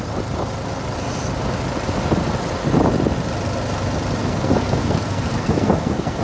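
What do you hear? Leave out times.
Engine and road noise from a vehicle driving along a hill road.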